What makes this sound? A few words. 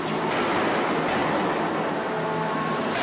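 forging hammer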